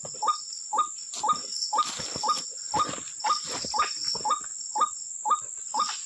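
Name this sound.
waterhen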